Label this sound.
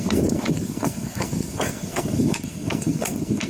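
footsteps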